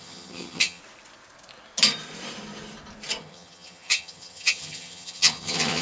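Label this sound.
cooking utensils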